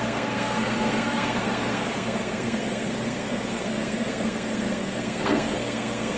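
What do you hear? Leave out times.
TIG welding arc on aluminium.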